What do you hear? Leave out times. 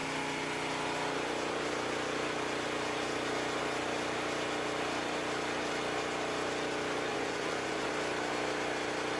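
Small single-cylinder gasoline engine of a 50-ton hydraulic log splitter running steadily. Its note changes as the hydraulic pump takes load.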